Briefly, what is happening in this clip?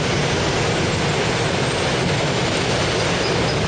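Ocean surf breaking and churning over rocks.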